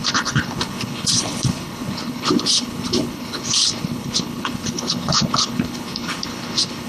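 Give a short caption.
Graphite pencil scratching on drawing paper in short, irregular strokes while a figure is sketched, faint.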